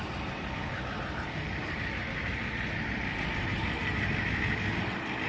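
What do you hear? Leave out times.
Road traffic: a passing vehicle's engine and tyre noise that grows steadily louder.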